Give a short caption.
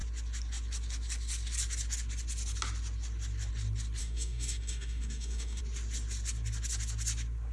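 A paintbrush making many quick, short scratchy strokes on watercolour paper.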